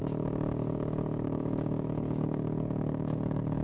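Motorcycle engine running at a steady speed while riding, its pitch holding even.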